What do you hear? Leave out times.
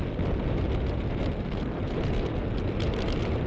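Steady rushing wind and road noise on a bicycle-mounted camera's microphone while riding.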